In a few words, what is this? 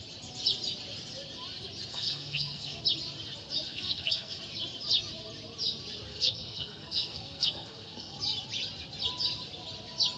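birds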